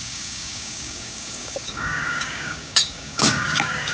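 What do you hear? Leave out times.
Buttermilk poured from a bottle into a cooking pot, a stream of liquid splashing in several pours.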